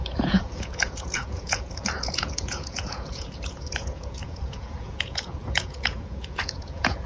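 A 19-week-old chihuahua puppy gnawing on a chew stick held in a hand: faint, irregular crunching and clicking of its small teeth on the chew.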